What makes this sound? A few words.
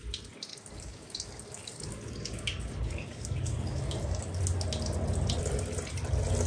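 shower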